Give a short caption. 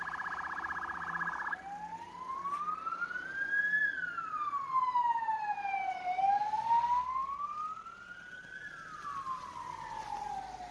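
A police car siren wailing.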